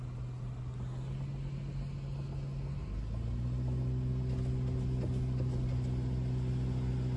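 Car driving on a wet road, heard from inside the cabin: a steady engine drone with tyre noise. About three seconds in, the drone deepens and gets a little louder.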